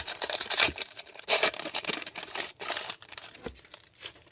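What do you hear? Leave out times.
A trading-card pack being handled and opened.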